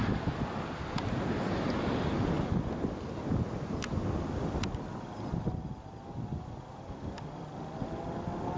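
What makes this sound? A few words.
rally car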